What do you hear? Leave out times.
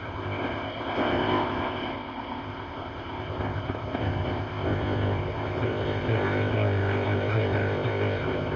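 A 1939 Mende Super MS216-W tube radio tuned between stations, giving out static over a steady low hum, with whistling tones fading in and out as the dial moves.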